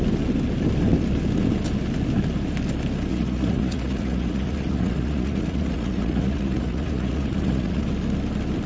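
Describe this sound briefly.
Car engine running, heard from inside the cabin, with heavy rain hissing on the car.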